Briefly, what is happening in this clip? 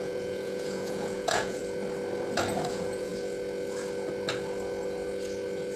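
A small knife scraping and clicking against the hard skin of a bottle gourd as it is peeled by hand.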